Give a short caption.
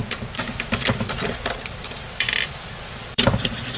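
Irregular small clicks, taps and scrapes of fingers unscrewing the retaining nuts and pulling the rubber caps off the panel-mount connectors on the back of a fish finder's plastic housing.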